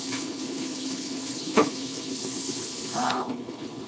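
Food sizzling in a hot frying pan, a steady hiss, with a sharp knock about two seconds in.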